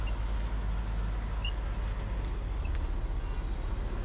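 Semi-truck's diesel engine running at low speed with a steady low rumble, heard from inside the cab.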